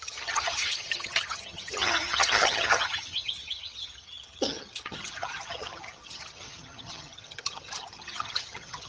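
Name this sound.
water splashing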